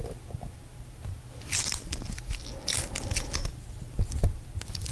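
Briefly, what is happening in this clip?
Small watchmaker's tools clicking and scraping on the steel parts and plate of an E. Howard Series 5 pocket watch movement as the intermediate setting gear's screw is undone and the gear lifted away.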